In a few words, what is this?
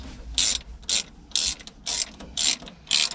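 ratchet wrench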